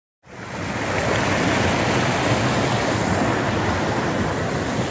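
River water rushing below a footbridge: a steady, even rush of flowing water that fades in about half a second in.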